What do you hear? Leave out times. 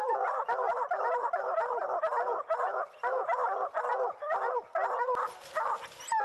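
Pack of bear hounds barking up a tree at a treed bear.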